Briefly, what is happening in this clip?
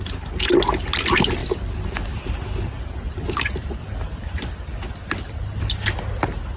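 Hand splashing in a plastic bucket of water while catching a small fish.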